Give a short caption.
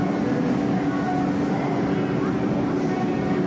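A steady, loud mechanical hum from the running mechanical bull ride, holding an even level throughout, with people's voices faintly mixed in.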